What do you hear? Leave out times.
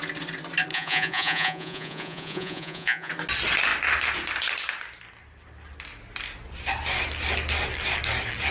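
Aerosol spray-paint cans hissing in short passes, with scattered clicks and knocks between them. The sound changes abruptly several times as one pass ends and another begins.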